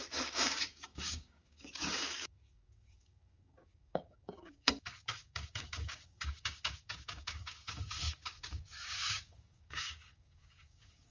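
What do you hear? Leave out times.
Plywood sign being hand-sanded with a sanding pad in back-and-forth strokes, with short pauses between them.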